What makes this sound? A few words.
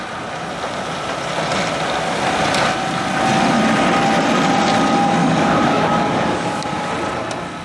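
tractor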